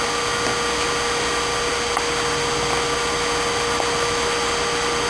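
Steady electrical hum with hiss, several fixed tones at once, broken by two small clicks about two seconds and four seconds in.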